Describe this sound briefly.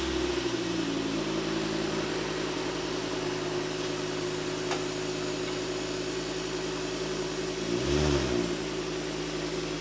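Pressure washer running, spraying water with a steady hiss and a high whine.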